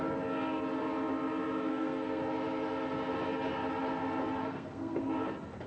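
Diesel locomotive horn sounding one long blast, breaking up about four and a half seconds in, over the rumble and clatter of freight cars rolling past.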